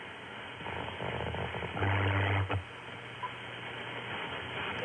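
Static and band noise from an Icom IC-7610 shortwave receiver's speaker as its tuning knob is swept across the band, with a louder low humming signal passing through for under a second about two seconds in.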